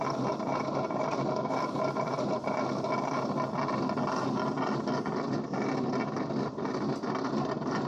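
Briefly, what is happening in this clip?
Box-pasting machine running, its steel rollers turning with a loud, steady mechanical drone.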